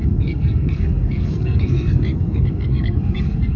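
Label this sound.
bird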